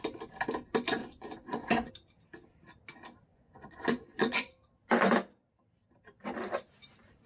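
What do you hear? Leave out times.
Irregular metal clinks, taps and scrapes from hand tools working on an old bench vise.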